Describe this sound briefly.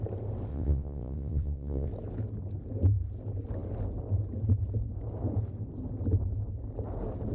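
Sea kayak under sail and paddle, moving through choppy water: water rushing and splashing along the hull and paddle blades, with irregular splashes from the strokes. Wind buffets the microphone with a heavy low rumble.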